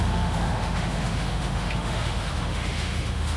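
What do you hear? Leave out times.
A group of pigs chewing and crunching chopped green vegetables: a dense, steady patter of small clicks and smacks.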